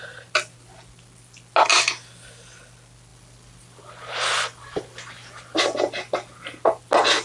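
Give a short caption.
A person eating spicy stir-fried noodles and grilled pork belly close to the microphone.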